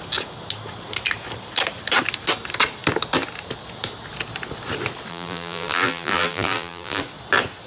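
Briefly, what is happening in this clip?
Ratchet straps being cranked tight around a foam-filled archery target, heard as irregular runs of sharp clicks with pauses between them. Insects chirr steadily in the background.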